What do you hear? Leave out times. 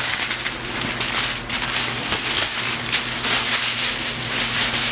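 Aluminium foil crinkling and rustling in many small irregular crackles as it is handled, smoothed and pressed around a box being wrapped.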